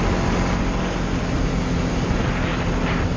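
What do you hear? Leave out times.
Polaris Sportsman ATV engine running under way.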